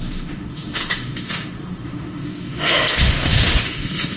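Aluminium foil crinkling and rustling with soft knocks as hands arrange bell pepper and onion slices on it; faint clicks at first, louder for about a second and a half near the end.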